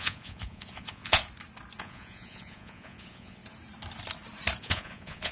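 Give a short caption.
Paper crafting at a table.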